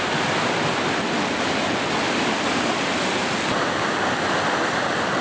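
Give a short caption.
Mountain creek rushing over rocks: whitewater making a steady, dense rush.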